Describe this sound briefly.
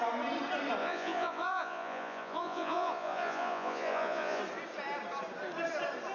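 Several voices talking and calling out at once, overlapping into a loud chatter in a large hall.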